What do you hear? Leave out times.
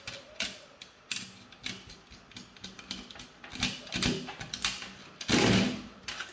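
Handling noise as a wire is fastened into a plastic 4-gang light switch's terminal with a screwdriver: irregular small clicks, scrapes and rattles of plastic and wire.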